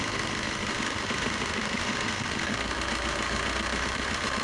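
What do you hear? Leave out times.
Maruti Suzuki Swift's 1.3 DDiS four-cylinder common-rail diesel engine starting and settling into a steady idle.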